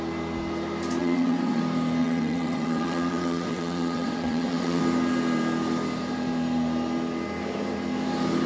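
Eureka High Filtration Commercial upright vacuum cleaner running on carpet: a steady motor hum that shifts slightly in pitch and loudness as it is pushed back and forth.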